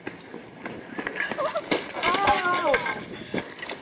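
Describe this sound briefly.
Riderless bicycle rolling down an asphalt slope, rattling and clattering with sharp knocks.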